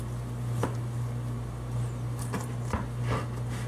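Kitchen knife cutting through a rack of smoked ribs on a wooden cutting board: a few short knocks and scrapes of the blade, the sharpest about three seconds in.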